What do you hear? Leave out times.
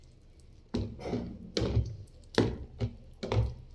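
Steel spoon stirring a runny dal-and-semolina batter in a steel bowl: wet sloshing and squelching in irregular strokes.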